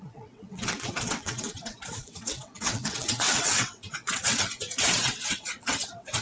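A knock, then from about half a second in, continuous crinkling and rustling of a hockey-card pack wrapper as hands handle and tear it open.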